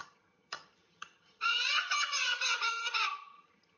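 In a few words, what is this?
child laughter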